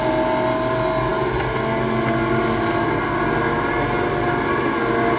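Electric roller shutter motor running steadily as the shutter rolls up into its box, a constant hum with several steady tones.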